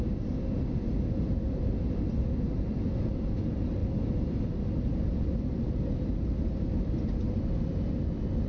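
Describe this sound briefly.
Cabin noise of an IndiGo airliner in flight: a steady, deep rumble of engines and rushing air with a faint steady hum above it.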